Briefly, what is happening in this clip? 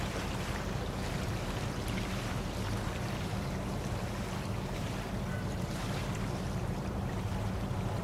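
Steady low drone of tugboat and ship engines carrying across the water.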